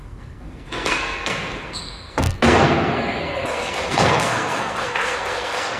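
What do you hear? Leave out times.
Real tennis rally: a hard ball struck by racquets and bouncing off the court's floor and walls, each hit ringing in the hall.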